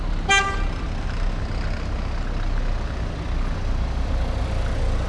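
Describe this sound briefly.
Street traffic: a steady low rumble of passing cars.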